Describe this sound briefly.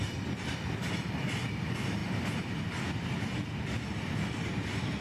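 Freight train wagons rolling past close by: a heavy rumble with a steady clatter of wheels over rail joints.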